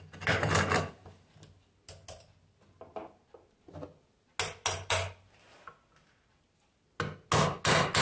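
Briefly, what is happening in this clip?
Hammer blows on an alternator being dismantled, in about five bursts of quick taps with short pauses between.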